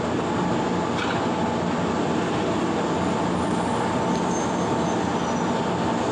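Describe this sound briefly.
Steady mechanical noise of a depot train-washing machine starting up as a Yoro Railway 620 series electric train creeps slowly into it.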